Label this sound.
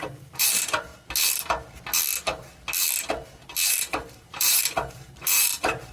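ratcheting wrench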